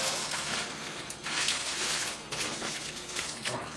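Hot pan grease sizzling steadily as frozen mixed vegetables are poured in from a plastic bag, with a few louder crackles and bag rustles.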